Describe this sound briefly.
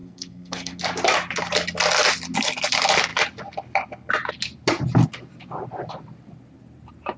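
Trading cards in hard plastic holders being handled: scattered clicks and knocks.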